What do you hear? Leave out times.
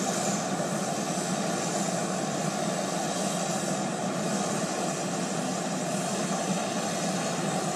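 V-22 Osprey tiltrotor running steadily on the ramp, a loud turbine-like hiss and whine with its rotors stopped while the proprotor blades fold.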